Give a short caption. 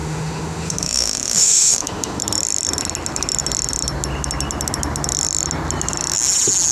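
Insects chirring.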